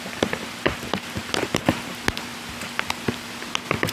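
Raindrops falling close to the microphone: scattered, irregular sharp ticks, the loudest a little past two seconds in.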